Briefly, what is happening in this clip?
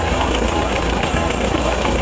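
Electric level-crossing warning bell (AŽD ZV-01) ringing continuously in rapid, evenly spaced strikes while the crossing is closed.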